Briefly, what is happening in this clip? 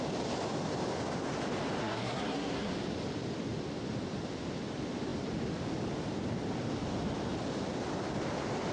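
Ocean surf breaking on a sandy beach.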